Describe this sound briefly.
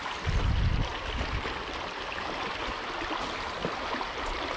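Shallow creek water running over rocks in a riffle, a steady babbling rush.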